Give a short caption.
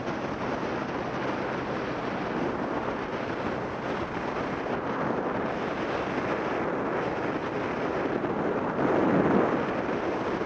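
Wind rushing and buffeting on the microphone of a camera on a moving motor scooter.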